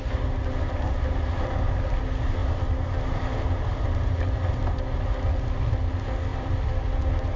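Steady low wind rumble on the microphone, with rolling noise from a gravel bike in motion.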